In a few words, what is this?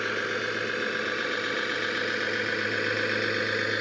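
RC truck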